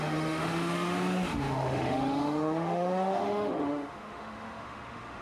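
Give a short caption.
Audi RS3 Sportback's 2.5-litre turbocharged five-cylinder with an Audi Sport exhaust accelerating hard, its pitch rising through an upshift.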